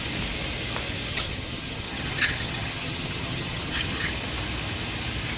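Chopped onions frying in oil in a pan, a faint steady sizzle with a few light clicks scattered through it.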